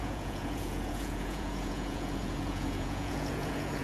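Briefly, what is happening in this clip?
Fishing boat's engine running at a steady pace, an even low drone heard from on deck.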